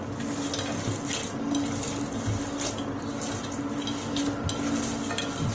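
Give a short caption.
Hands squeezing and kneading soft, wet dough with chopped walnuts in a glass bowl: steady squelching with many small irregular clicks.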